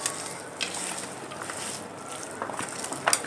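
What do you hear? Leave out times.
A hand squishing and kneading raw mutton with onion, tomato and spices in a steel bowl: faint wet squelching with a few soft clicks.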